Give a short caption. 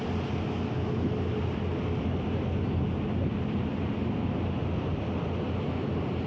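Steady wind rushing over the microphone on the deck of a small motor boat under way, with the wash of water along the hull and a low, even engine hum beneath.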